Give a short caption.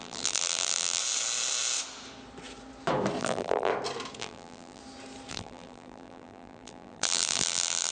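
MIG welder laying short welds on the steel floor patch panel of a 1961 VW Bus.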